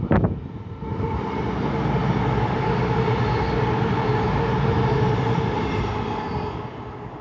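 CrossCountry Class 221 Super Voyager diesel multiple unit passing through at speed: a rush of wheels and engine drone with a steady whine swells in about a second in, holds, then fades near the end.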